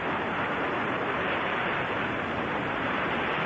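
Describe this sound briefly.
Delta rocket climbing on its main engine and six strap-on solid boosters: a steady, even roar with no changes.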